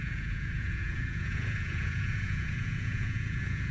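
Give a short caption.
Can-Am ATV engine running steadily as the quad rides along a trail.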